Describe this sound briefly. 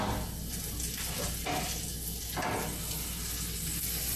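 Egg, patty pan squash and spinach sizzling in a ceramic nonstick skillet, with a few sharp knocks of the pan and its lid.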